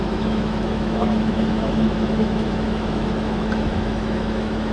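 An engine-driven machine running steadily: a constant drone with a steady low hum that holds the same pitch throughout.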